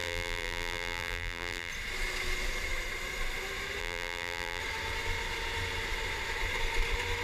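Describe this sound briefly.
Electric go-kart motor whining from the driver's seat, its pitch rising and falling with speed, over a steady low rumble. A few brief knocks come through along the way.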